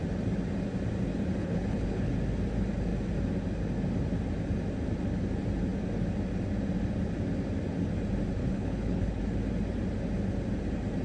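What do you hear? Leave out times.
Car cabin with a steady low rumble while the car waits in traffic.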